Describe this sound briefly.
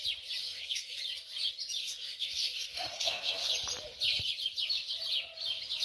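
A dense, continuous chorus of many small birds chirping.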